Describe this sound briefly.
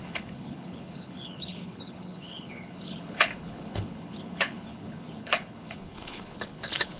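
Hand hedge shears snipping through a hedge.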